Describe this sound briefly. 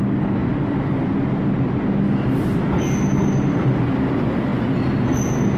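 New York City subway train approaching and running into an underground station, a steady rumble that grows louder.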